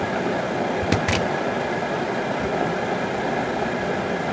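Steady, even background hum and hiss, like a running fan, with two light clicks close together about a second in.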